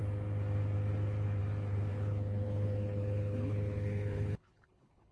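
1982 Evinrude 15 hp two-cylinder two-stroke outboard running steadily at constant throttle, pushing the inflatable boat. The engine sound cuts off abruptly about four seconds in, giving way to faint, much quieter sounds.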